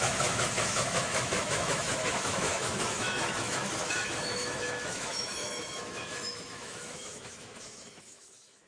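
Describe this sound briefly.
A train running on rails.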